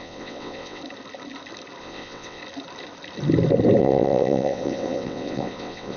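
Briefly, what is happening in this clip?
A scuba diver's regulator exhaling underwater.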